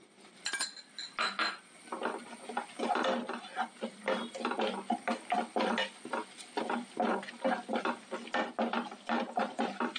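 Wooden spatula scraping and knocking against a nonstick frying pan as a thick chilli-coriander masala is stirred and sautéed on a low flame, in quick repeated strokes of about two or three a second.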